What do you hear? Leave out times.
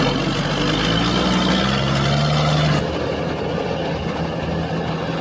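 New Holland FR500 forage harvester running steadily as it chops corn.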